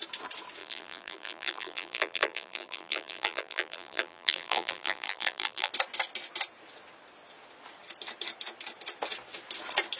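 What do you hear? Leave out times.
A cat pawing at a wall-mounted toilet roll and pulling the paper off it.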